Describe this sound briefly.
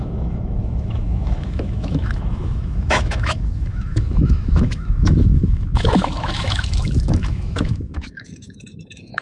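Wind rumbling on the microphone, with knocks and clicks from handling and some water sloshing.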